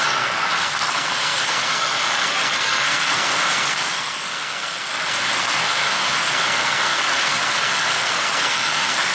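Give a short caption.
Blowtorch flame burning with a steady hissing rush, played on copper until the metal melts.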